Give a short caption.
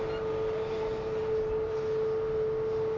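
Hitachi Zaxis 350H excavator working while it digs and loads dirt. Its engine runs steadily with a constant whine that dips now and then, and there are a few scattered knocks.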